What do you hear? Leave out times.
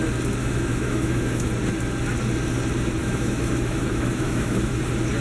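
Apron bus engine idling, a steady, unchanging drone with a low hum.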